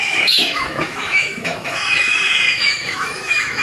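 High-pitched animal calls wavering on and off, with a sharper rising cry about half a second in.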